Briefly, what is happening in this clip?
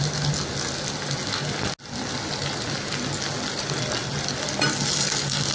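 Onion, tomato and green chilli sizzling quietly in oil in a steel kadai as mashed boiled potato is added, with a few faint clicks of the steel ladle against the pan.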